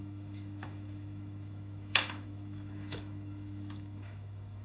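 Metal fluted scone cutter clinking against a glass pastry board: one sharp knock about two seconds in, with fainter taps before and after, over a steady low hum.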